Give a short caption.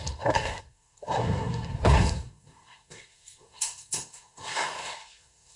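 Rustling and knocking handling noises close to the microphone.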